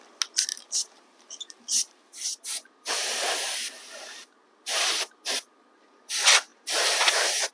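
Aerosol can of matte clear finish spraying in a series of short hissing bursts, with two longer passes of about a second or more, one near the middle and one near the end.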